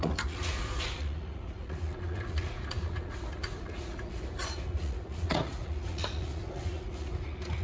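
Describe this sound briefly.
Hand tools working in a car's engine bay: scattered clicks and a few sharp metal knocks.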